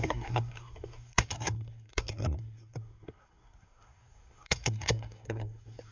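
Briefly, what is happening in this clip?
Geese honking in bursts.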